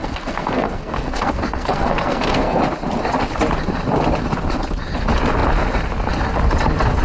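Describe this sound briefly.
Mountain bike riding fast down a dirt singletrack: knobby tyres crunching over dirt, rocks and roots, with the bike's frame and parts clattering over many small knocks and bumps.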